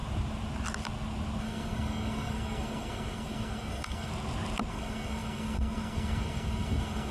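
Steady low rumble of wind on the microphone with a faint constant hum, broken by a few short sharp clicks: a pair about a second in, then single ones about four, five and six seconds in.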